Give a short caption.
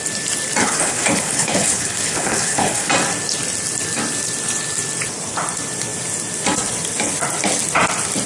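Sliced onions sizzling in hot oil in a nonstick pan, with a wooden spatula scraping and knocking against the pan in irregular clicks as they are stirred to brown.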